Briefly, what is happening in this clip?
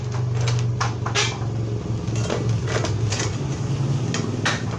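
Irregular sharp clanks and knocks from a metal frame and an exhaust fan being handled and fitted together on a workshop floor, about a dozen in all, over a low steady hum.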